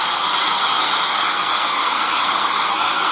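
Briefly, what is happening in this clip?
Homemade turbojet built from a small turbocharger being started: a petrol leaf blower's engine runs, forcing air through it.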